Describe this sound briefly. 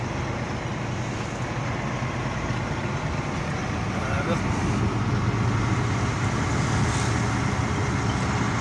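Engine and road noise of a moving vehicle heard from inside it.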